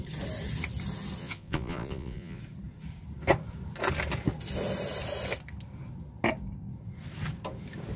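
Aerosol spray can hissing in a few bursts, the longest at the start and another about four and a half seconds in, with a few sharp metallic knocks in between.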